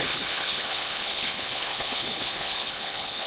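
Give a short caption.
Pannier tank steam locomotive standing and blowing off steam.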